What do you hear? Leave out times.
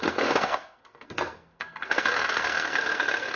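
Cordless Milwaukee Sawzall reciprocating saw cutting through the metal arm of a pickup's tow mirror. A few short starts.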